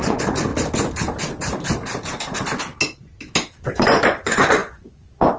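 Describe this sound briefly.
Rapid small metallic clicking as a nut is worked onto a bolt of a steel barn-door roller bracket.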